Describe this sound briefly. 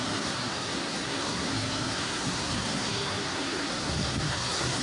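Shark Navigator Lift-Away Professional upright vacuum cleaner running steadily while pushed back and forth over a bare hardwood floor, with an uneven low rumble that swells and fades as it moves.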